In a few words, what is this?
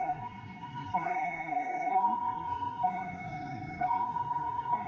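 level crossing alarm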